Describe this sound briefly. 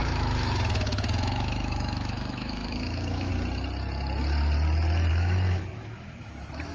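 Small motorcycle pulling away with a rider and passenger, its engine revving as it accelerates down a cobblestone street.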